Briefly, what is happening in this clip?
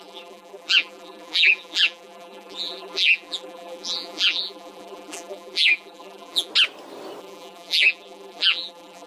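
House sparrow chirping.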